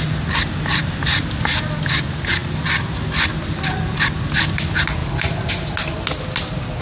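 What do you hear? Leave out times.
A knife blade chopping and shaving a hard green fruit.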